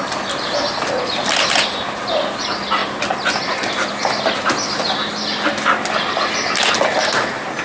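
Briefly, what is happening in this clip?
Dogs' claws clicking and scrabbling on ceramic floor tiles as puppies and an adult dog scamper and play, with scattered sharper clicks and knocks.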